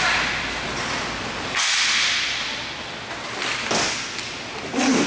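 Loud swishing noise of roller hockey play, skate wheels and sticks on the rink floor, coming in three swells about two seconds apart, each starting sharply and fading.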